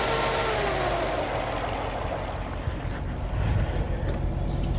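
Subaru WRX's flat-four engine idling with the hood open, during a coolant combustion-leak test for a suspected head gasket leak. A higher whine drops in pitch and fades about a second in.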